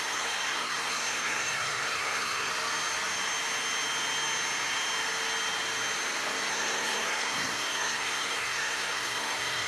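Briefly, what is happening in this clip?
Cordless stick vacuum cleaner running steadily with a high whine, its floor head being run over a cat's fur. A few faint knocks.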